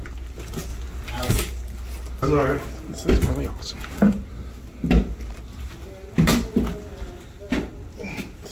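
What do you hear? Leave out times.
Footsteps, scuffs and phone handling knocks on a concrete floor in an empty building.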